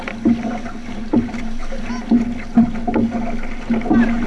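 Outrigger canoe under paddle: blades catching and splashing in the water about once a second, with water washing along the hull, over a steady low hum.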